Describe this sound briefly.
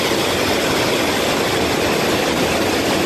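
Torrential rain and strong wind of a violent storm: a steady, dense rush of downpour, with gusts buffeting the microphone a few times.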